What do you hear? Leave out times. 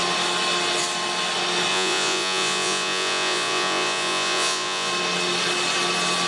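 Copy lathe and sanding machine running, its narrow abrasive belt sanding a turned, beaded wooden spindle as it follows the copy template. A steady machine hum with an even sanding hiss over it.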